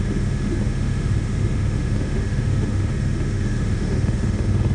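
Helicopter's engine and rotor heard from inside the cabin during the final descent to land: a loud steady drone with a rapid low blade beat and a thin steady high whine over it.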